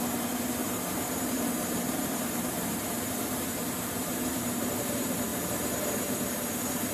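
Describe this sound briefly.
Rhino 700 band sawmill's blade cutting through abrasive cement bricks.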